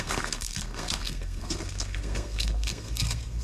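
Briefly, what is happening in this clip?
Knife cutting and scraping through a large amberjack as it is cleaned: a run of short, irregular scraping strokes.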